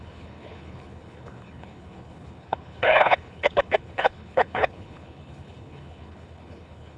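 Harsh bird calls about three seconds in: one longer call followed by a quick run of six or so short ones, over a quiet outdoor background.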